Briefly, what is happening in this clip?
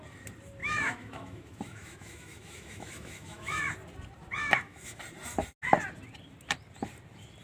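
Crows cawing in short repeated calls, with scattered sharp clicks of a metal spatula against an iron griddle.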